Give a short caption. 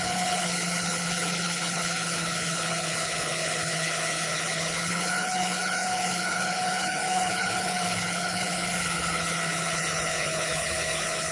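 Electric drill running steadily, spinning a metal gun barrel's muzzle against fine sandpaper to polish the crown: a steady motor whine over a scraping hiss.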